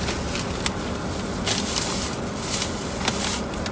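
Rustling and soft knocks of items being handled while someone rummages through a shopping bag inside a car, over a steady low rumble.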